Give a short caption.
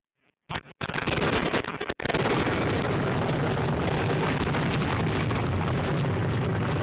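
Loud, steady rumble of the Las Vegas Strip volcano attraction erupting.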